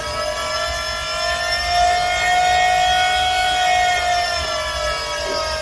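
Volvo electro-hydraulic power steering pump running with a steady, many-toned electric whine, the sound the owner says belongs in a robot movie. Its pitch rises slowly over the first few seconds and then eases back down as the pump's speed is changed on the fly.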